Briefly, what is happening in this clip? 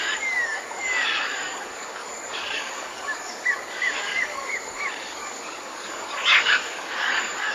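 Several birds calling over a rainforest background: short repeated calls and pitch glides.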